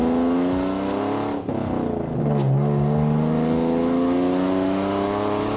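Hyundai Genesis Coupe's 3.8-litre V6, straight-piped with headers, test pipes and no mufflers or resonators, pulling hard under acceleration as heard from inside the cabin. The engine pitch climbs, falls back briefly about a second in as it shifts up, then climbs again until another shift near the end.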